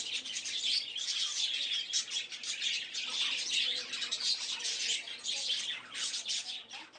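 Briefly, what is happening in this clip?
Budgerigars chattering without pause, a dense stream of short high calls.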